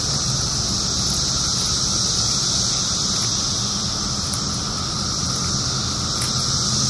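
Steady, high-pitched buzzing of cicadas, unbroken throughout, over a low steady hum.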